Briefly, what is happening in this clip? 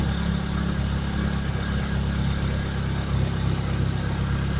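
Car engine idling steadily, heard from the open engine bay.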